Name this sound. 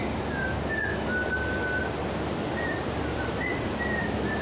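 whistling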